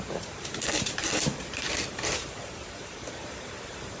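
About five short, dry scrapes as the cut end of a white heavy-duty plastic zip tie, used as stay boning, is rubbed across 50-grit aluminum oxide sandpaper to knock off its sharp edges.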